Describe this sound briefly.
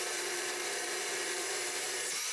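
Black & Decker angle grinder running and grinding leaf-spring steel, a steady high whine mixed with grinding noise.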